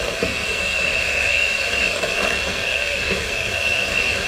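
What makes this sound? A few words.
hand mixer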